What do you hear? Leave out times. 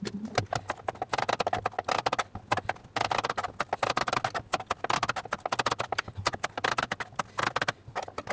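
Kitchen knife chopping on a plastic cutting board.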